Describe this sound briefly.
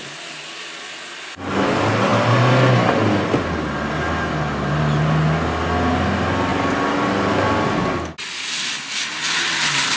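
1987 Mercedes-Benz 240 GD G-Wagen's four-cylinder diesel engine pulling away and accelerating through the gears, its note climbing again and again, in several stretches with quieter road noise between them.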